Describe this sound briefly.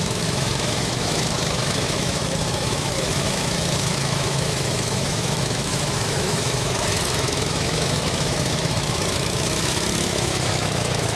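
Several small gasoline engines on wooden-barrel go-karts running steadily as the karts drive past in a group.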